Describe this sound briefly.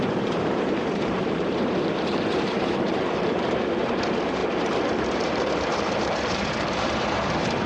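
Motor City Wash Works conveyor car wash working over the car, heard from inside the cabin: a loud, steady rushing of water spray and washing equipment against the body and glass.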